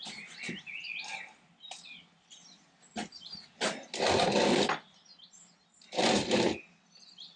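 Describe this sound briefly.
Small birds chirping.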